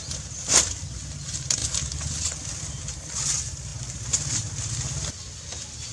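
Rustling and a few sharp clicks from an air rifle being handled, over a steady low hum that drops away about five seconds in.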